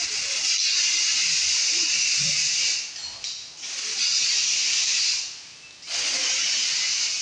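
Aerosol spray-paint can spraying paint onto a bicycle frame in three long bursts of hiss, each lasting two to three seconds, with short pauses between them.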